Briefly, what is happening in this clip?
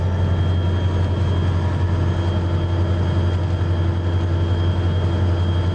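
EMD SD40-2 locomotive horn heard from the cab.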